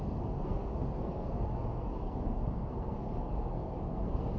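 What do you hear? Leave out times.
Toyota Auris driving at motorway speed, heard from inside the cabin: a steady low rush of tyre and wind noise.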